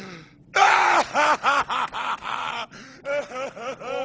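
A person's voice making wordless gasping sounds: a sharp breathy gasp about a second in, then a rapid run of short pitched cries about five a second, and a shorter run near the end.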